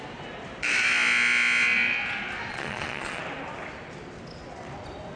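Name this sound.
buzzer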